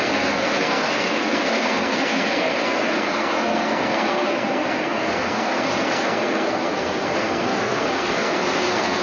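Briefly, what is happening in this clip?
Steady, faint track ambience of distant Bandolero race cars running laps: an even rushing haze of engine and wind noise with no distinct revs or passes.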